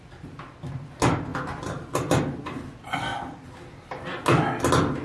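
Hardware clicking and a few sharp metallic clanks against a dryer's sheet-metal back panel as a power cord is fitted to its terminal block. The loudest knocks come about one and four seconds in.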